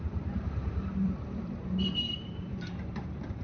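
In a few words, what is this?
vehicle engine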